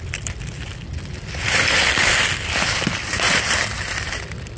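Dry leaves, twigs and brush crunching and crackling, loudest for about a second starting one and a half seconds in, with a couple of sharp snaps soon after.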